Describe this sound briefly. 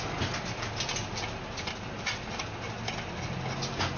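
Scattered light clicks and taps of threaded brass rods and spring-loaded bolts being handled and set into the metal mounting plate of an adjustable sink base, over a steady low hum.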